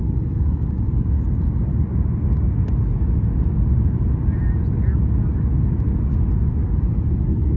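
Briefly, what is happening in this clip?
Steady, loud cabin noise of a jet airliner, engines and rushing air heard from inside the cabin, as the plane descends on approach with its flaps extended.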